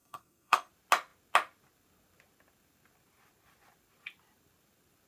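Five sharp taps in quick succession, about two a second, then one fainter click a few seconds later: a small object being knocked against a hard edge to empty it out.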